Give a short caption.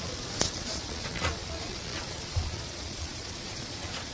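Steady hiss of heavy rain falling on the lake, with a few sharp taps scattered through it.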